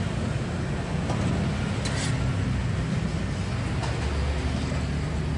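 Steady low mechanical rumble, like an engine running in the background, with a few light clicks.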